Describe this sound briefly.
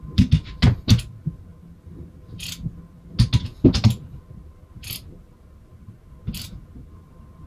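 Torque wrench and socket working the cylinder head bolts of a Mercury 500 outboard powerhead: irregular sharp clicks and metallic clinks in small clusters, with short quiet gaps as the wrench moves from bolt to bolt. This is the final torque pass on the head bolts, set to 105 inch-lbs.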